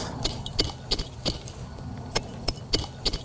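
Hands working dry, crumbly soil while planting a tomato seedling: irregular small crackles and clicks of earth and dry twigs, with a brief rustle at the start.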